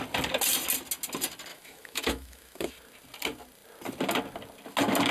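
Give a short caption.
Plastic and metal clicks, knocks and scrapes as the motor head of a wet/dry shop vacuum is unlatched and lifted off its stainless steel drum.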